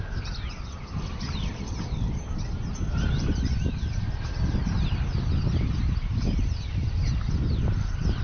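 A large flock of small birds perched on power lines, calling all at once: many short, high, falling chirps overlapping throughout, over a steady low rumble.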